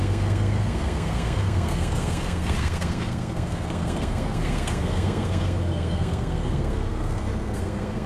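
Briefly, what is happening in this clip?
Scania OmniCity N230UD double-decker bus heard from inside, its diesel engine and gearbox driving along, the whine rising and falling several times as it speeds up and changes gear. A few sharp rattles from the body and fittings come through.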